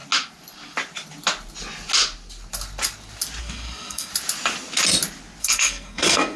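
Irregular small metallic clicks and ticks of the freewheel parts and loose ball bearings of a Woom 2 children's bike rear hub being fitted together by hand, with a few louder clicks near the end.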